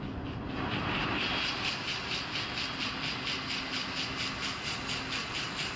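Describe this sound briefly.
Water-jet loom weaving plastic mesh fabric: a fast, even machine clatter with a hiss behind each beat.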